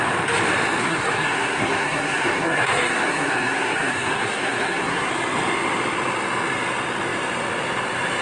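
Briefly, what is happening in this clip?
Komatsu PC120-5 hydraulic excavator's diesel engine running steadily under work. Several short knocks are heard over it at irregular intervals as the machine operates.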